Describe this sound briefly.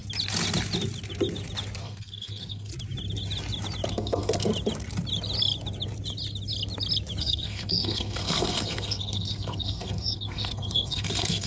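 Four-day-old baby chicks peeping constantly in rapid, high cheeps, with scattered knocks and rattles from their wooden wire-mesh cage being handled.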